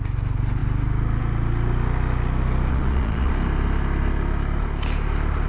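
KTM 390 Adventure's single-cylinder four-stroke engine running steadily as the bike rides along, with a steady hiss over it and one short click near the end.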